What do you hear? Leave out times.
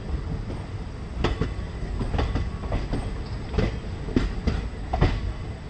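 Train rolling slowly, heard from the locomotive: a steady low rumble with about a dozen irregular sharp clacks of the wheels over rail joints.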